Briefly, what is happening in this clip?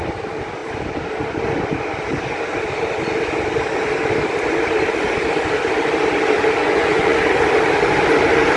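A passenger train hauled by an electric locomotive rolls in along the platform.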